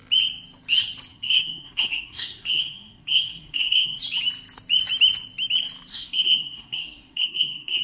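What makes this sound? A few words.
nestling bird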